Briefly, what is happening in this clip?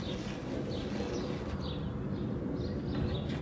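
Electric arc welding on a steel frame: a steady grainy crackle.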